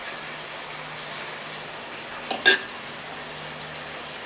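Pompano frying in a pan of oil, a steady low sizzle; about two and a half seconds in, a single short sharp sound cuts in over it.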